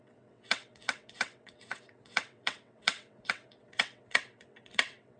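A kitchen knife chopping garlic cloves on a wooden cutting board: a series of sharp knocks as the blade cuts through and hits the board, about two to three a second and slightly uneven.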